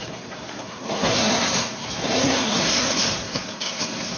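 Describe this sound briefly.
Excavator demolishing a brick building.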